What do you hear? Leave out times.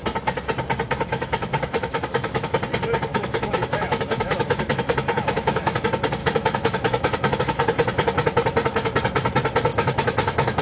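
4-inch scale Fowler live-steam traction engine chuffing in a rapid, even beat as it approaches and passes close by, the exhaust beats growing steadily louder.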